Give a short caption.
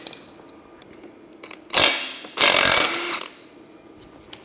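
A screwdriver prying at the cap on an Allis-Chalmers D17 final drive housing: scattered metal clicks, taps and scrapes.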